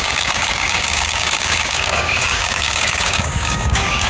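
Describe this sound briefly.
Small electric motors of a Tumble Bee toy stunt remote-control car running.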